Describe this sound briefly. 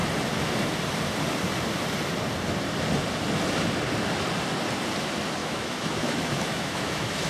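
Sea waves breaking and washing over jagged shoreline rocks: a steady surf.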